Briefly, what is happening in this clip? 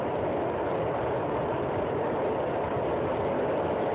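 Steady running noise of an Alstom Metropolis C751A metro train, heard inside the passenger car: an even, loud din with no clear changes, as the train travels between stations.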